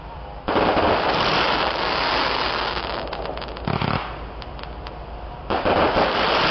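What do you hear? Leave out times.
Fireworks going off: a run of about a dozen sharp bangs.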